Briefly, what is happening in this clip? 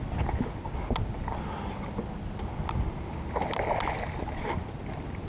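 Scattered sharp clicks and light knocks around a fishing boat during the fight with a hooked fish.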